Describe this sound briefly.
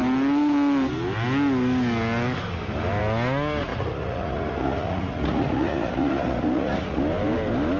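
Dirt bike engine running loud at a fairly steady pitch.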